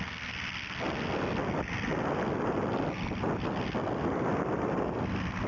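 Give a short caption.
Wind buffeting the microphone, loud and gusty.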